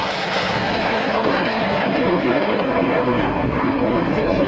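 Steady rushing jet noise from a formation of BAE Hawk T1 jets, each with a single Adour turbofan, flying overhead.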